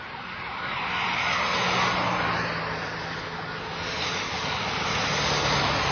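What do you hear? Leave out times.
Police car sirens: a wailing siren sliding up and down in pitch.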